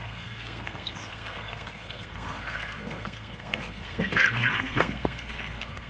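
Pigs foraging in a rubbish heap: grunting as they root, with rustling and crackling of plastic bags and dry litter under their snouts. A louder burst comes about four seconds in.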